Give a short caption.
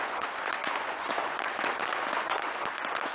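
Fireworks display crackling: a dense, steady rattle of many small pops throughout.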